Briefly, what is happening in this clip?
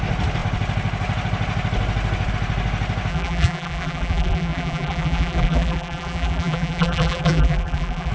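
Woodland Mills HM130 portable sawmill's petrol engine idling steadily between cuts, with scattered wooden knocks and clunks as a log is rolled and turned on the mill bed with a cant hook.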